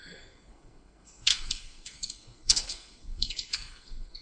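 Computer keyboard being typed: sharp key clicks in short, irregular clusters of a few keystrokes each, starting about a second in.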